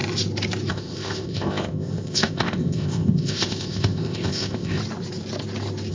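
Paper pages of a spiral-bound planner being turned and leafed through by hand: a string of irregular soft rustles and flicks, over a steady low hum.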